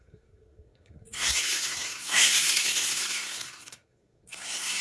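Absima AT3.4 V2 truggy's brushed electric motor and 4WD drivetrain spinning the wheels in the air under throttle, in two bursts. The first starts about a second in, lasts nearly three seconds and rises partway through; the second starts near the end after a brief stop. The motor is running the wrong way, because the throttle channel is set reversed.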